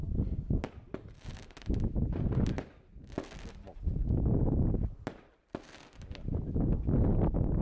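Consumer fireworks going off: sharp bangs, about five in all, several seconds apart with a quick double crack about two and a half seconds in, mixed with the hissing of rising comet tails.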